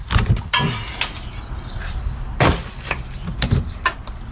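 Sharp, irregular knocks and cracks of wood as a sawn-out section of rotted porch beam is pulled loose and handled, with the loudest knocks right at the start and about two seconds in.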